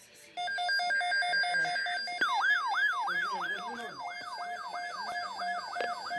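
A Reecom SAME weather alert radio going off for a NOAA Weather Radio winter storm watch. A short screech of rapidly alternating SAME data tones plays first. From about two seconds in comes a siren-like alert of quickly repeating falling whoops, a little over two a second, over a steady tone.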